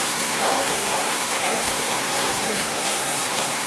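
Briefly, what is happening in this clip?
Steady rain falling, an even hiss of water on hard surfaces, with a faint voice now and then.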